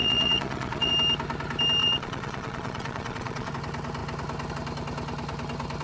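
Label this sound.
tractor engine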